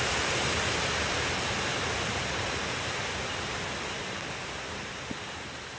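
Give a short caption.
Steady rush of falling water from the seven-tiered Fudō Nanae-no-taki waterfall, heard across the gorge.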